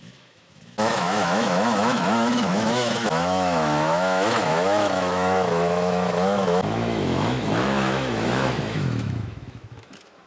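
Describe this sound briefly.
Dirt bike engine revving hard and dropping back again and again as the rider works the throttle to get up a steep climb.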